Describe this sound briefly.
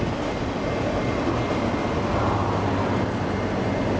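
Union Pacific mixed freight train rolling steadily through a grade crossing, its cars rumbling and clicking over the rail joints as the train begins to slow.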